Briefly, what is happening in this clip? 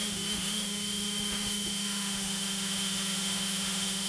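Electric motor and propeller whine of an FPV aircraft, heard from its onboard camera.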